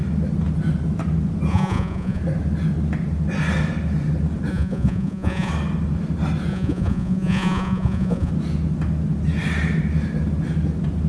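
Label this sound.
breathing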